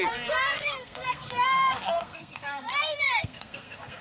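High-pitched children's voices calling and shouting during a junior rugby league game, with one long rising-and-falling call about three seconds in. A few sharp clicks come in between.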